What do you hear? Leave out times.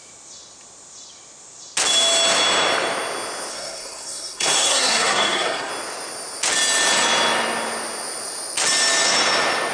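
A few light handling clicks.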